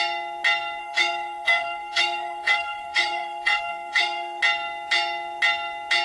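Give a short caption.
Church bells rung in a Maltese 'simulazzjoni' (simulation) peal.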